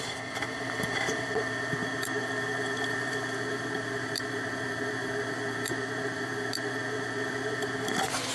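Very slight, sharp ticks from a Landis & Gyr ultrasonic gas meter, heard with the microphone right against it over a steady background hum; they are the meter's ultrasonic sensing pulses, firing about a couple of times a second to measure the gas flow. A louder click comes near the end.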